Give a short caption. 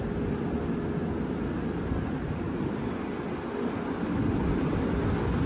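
A JR West 223 series electric train pulling out.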